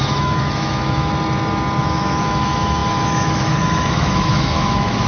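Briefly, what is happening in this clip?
Guokai 1:16 scale RC truck driving on concrete, its 390 brushed electric motor and gears whining steadily.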